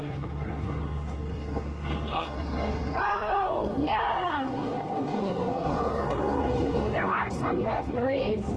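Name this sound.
vehicle engine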